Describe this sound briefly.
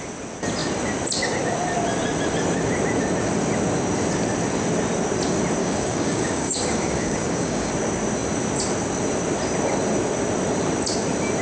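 Geoffroy's tamarins giving short, high-pitched chirps, some single and some in quick runs of two or three, over a steady high insect drone.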